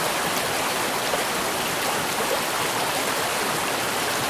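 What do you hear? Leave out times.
Steady rush of a flowing stream, an even water sound that does not change.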